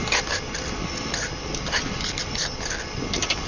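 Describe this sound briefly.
Rough hand scraping and brushing of rust off an old iron sickle blade: repeated rasping strokes with scattered clicks.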